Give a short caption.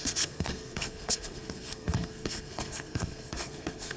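Trading cards being flipped through by hand, one after another.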